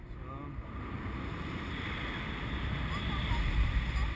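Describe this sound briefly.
Airflow rushing over the camera microphone of a tandem paraglider in flight, swelling and easing in strength several times.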